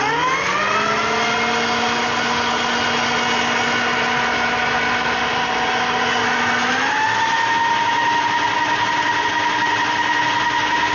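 Electric stand mixer with a wire whisk starting up and beating eggs: its motor whine rises as it spins up, holds steady, then shifts up to a higher speed about six and a half seconds in.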